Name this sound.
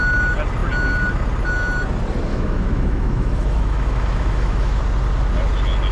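backup alarm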